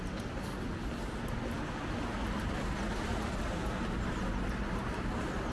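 Outdoor city street ambience: a steady low rumble of traffic.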